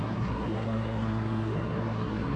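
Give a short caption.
A zero-turn lawn mower's engine running steadily as it mows, a constant even hum.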